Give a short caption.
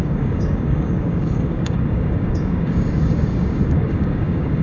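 A steady low rumble.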